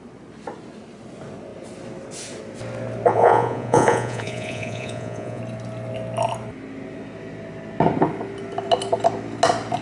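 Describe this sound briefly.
Metal spoon clinking and scraping against a glass mason jar while stirring honey into a liquid.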